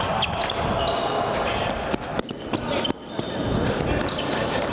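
Floorball game play heard close up from a player's body microphone: repeated sharp knocks of sticks and ball and footfalls on the court floor, with voices in the hall behind.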